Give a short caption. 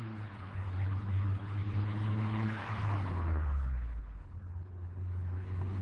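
Acura TSX with a Yonaka catback exhaust and PLM header accelerating past several times, its exhaust note rising and falling with each pass over a steady low drone.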